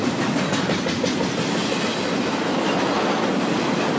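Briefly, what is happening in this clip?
BNSF intermodal freight train's doublestack container cars and trailer-on-flatcar cars rolling past at close range, a steady loud rumble with the wheels clicking over the rail joints.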